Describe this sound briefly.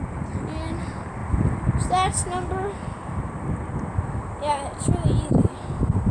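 A trampoline being bounced on.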